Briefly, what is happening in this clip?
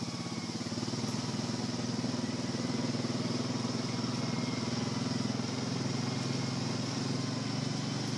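Quad ATV engines running as they ride along a dirt trail.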